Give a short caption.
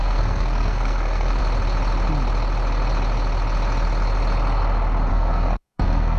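Blue Bird bus's Caterpillar C7 7.2-litre turbo diesel engine idling steadily.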